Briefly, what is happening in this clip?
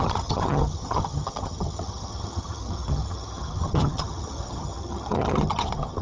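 A truck hits a Hyundai Solaris broadside.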